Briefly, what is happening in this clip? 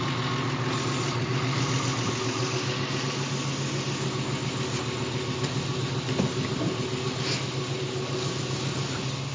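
Alfa Romeo 75 V6 Quadrifoglio Verde's V6 engine idling steadily.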